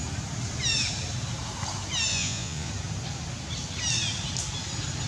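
A high-pitched animal call, a quick cluster of downward-sliding notes, repeated four times about every one and a half seconds over a steady low rumble.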